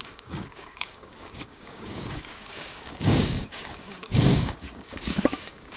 Walking along a small road, some cows went to see us. We were their television ! I recorded 2 cows eating. Microphones are almost into the muzzle, it's disgusting !